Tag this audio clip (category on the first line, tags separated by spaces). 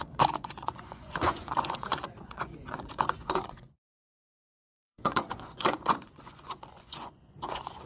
Sound effects > Vehicles
gas-cap Phone-recording twist